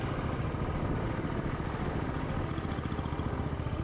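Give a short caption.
Motorcycle engine running steadily while riding, mixed with road and wind noise.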